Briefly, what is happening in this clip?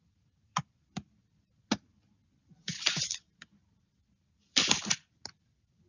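About six sharp, irregularly spaced clicks.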